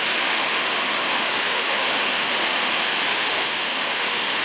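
Natural gas jetting from a fractured 8-inch pipeline: a loud, steady hiss.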